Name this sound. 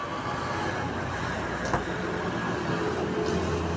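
traffic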